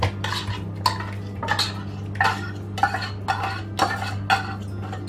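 Metal spoon scraping and knocking inside an opened tuna can, tapping the tuna out into a plastic mixing bowl: a string of irregular metallic clinks and scrapes, some ringing briefly.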